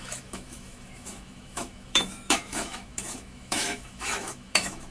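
Metal spoon stirring and scraping in a steel kadai, working milk into roasted rice flour and sugar for laddu. The irregular scrapes and clinks start about two seconds in.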